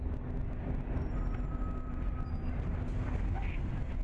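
Interior noise of a moving city bus: a steady low engine and road rumble with a constant hum.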